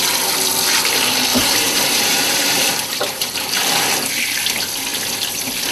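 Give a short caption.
Kitchen tap running into a stainless sink over a hard plastic toy castle being washed.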